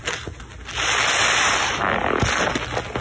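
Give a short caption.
Rubber-gloved hands squeezing and squishing thick soap lather, making wet squelching and crackling foam sounds in irregular bursts.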